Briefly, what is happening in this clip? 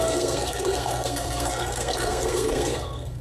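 Toilet flushing.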